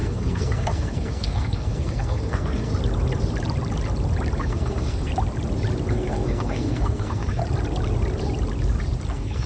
Okuka Rjecine, Martinovo Selo, Rjecina river Jet plane
River flow. summer time @ Martinovo selo, Grobnik region, Croatia. Jet plane approaching and passing by